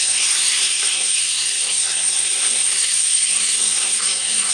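Small whole potatoes frying in hot oil in a steel kadai, sizzling steadily from the moment the lid comes off, with a few light scrapes and taps of a spatula against the pan.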